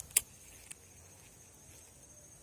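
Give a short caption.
An insect chirring in fast, even pulses at a high pitch over a low rumble of wind on the microphone.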